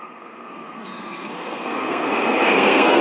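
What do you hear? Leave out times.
Kyushu Shinkansen N700 series train passing through the station at speed without stopping.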